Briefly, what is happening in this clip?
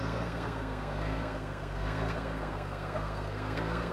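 Off-road vehicle engine running steadily.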